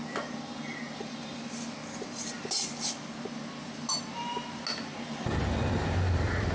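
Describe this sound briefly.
Several sharp clinks of tableware over a low steady hum.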